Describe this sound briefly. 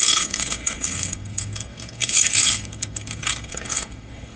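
Car keys jangling and clinking as they are handled.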